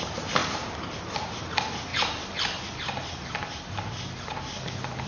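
Inflated latex modelling balloon pushed slowly through sand: short rubbery squeaks and gritty crackles as grains scrape and drag against the rubber, coming irregularly several times a second.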